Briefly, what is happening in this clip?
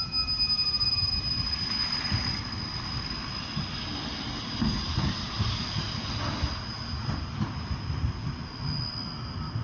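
Modern low-floor tram passing on its rails.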